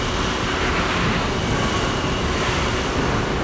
Ln., Sec., Zhongxiao E. Rd., Da’an Dist. - the construction site
Traffic Sound, Next to the construction site, Sound construction site
Zoom H4n + Rode NT4